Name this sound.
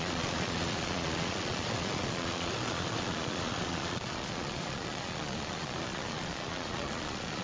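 waterfall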